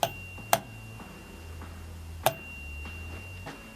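Three sharp clicks and knocks from handling an airsoft rifle and picking its suppressor up off a table, with a thin steady high tone under them.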